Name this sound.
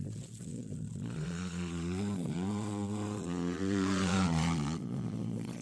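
dirt bike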